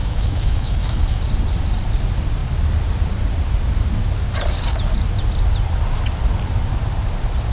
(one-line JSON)
{"title": "Grass Lake Sanctuary - Remote Sounds", "date": "2010-07-18 01:05:00", "description": "A remote part of the sanctuary, with tall plants and uneven footing. At the end of this recording, my cell phone ringtone is heard -- thats my friend Patty calling, to join me here on World Listening Day!", "latitude": "42.24", "longitude": "-84.07", "altitude": "300", "timezone": "America/Detroit"}